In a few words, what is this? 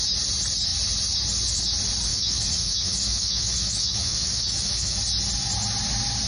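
insects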